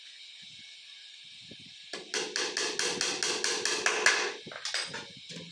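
Hammer driving nails into a melamine particleboard tabletop: a fast run of light taps, about five a second, lasting some two and a half seconds, followed by two single louder knocks near the end.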